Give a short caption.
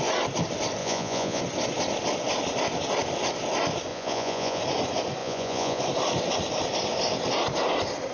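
Vacuum cleaner running with its crevice nozzle drawn over the carpet of a car floor mat, picking up embedded dirt.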